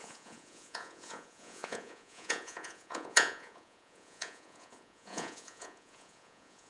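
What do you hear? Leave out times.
A small screwdriver scraping and picking packed dirt out of a die-cast model car body: irregular sharp clicks of metal on metal, with short stretches of gritty scraping.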